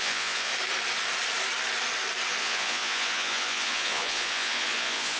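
Model train running on its track loop: a steady rushing rattle of small wheels on the rails and the locomotive's motor, with a few faint clicks about four seconds in.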